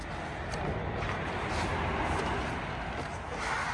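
Steady background noise with a low rumble and no distinct events: the room tone of a showroom picked up while the camera moves into a parked car.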